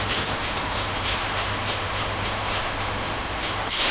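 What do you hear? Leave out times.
Hairdressing scissors snipping through dry hair.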